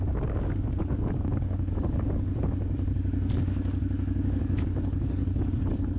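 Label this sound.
vehicle engine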